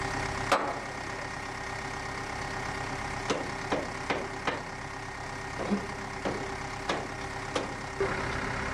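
Sharp metal knocks from a hand tool striking an iron rod on a steam locomotive being dismantled: one loud knock about half a second in, then about nine lighter, irregular knocks. A steady machine hum runs underneath.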